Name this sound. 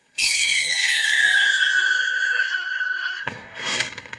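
firework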